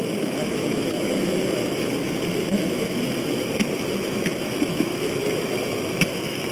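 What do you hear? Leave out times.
H0-scale model train running along its track, heard up close from on board: a steady rolling rumble of the wheels and drive, with a few short clicks along the way.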